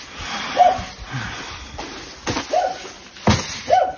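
Rustling of a pop-up tent's fabric sidewall as it is folded and put into a plastic crate, with one sharp knock about three and a half seconds in.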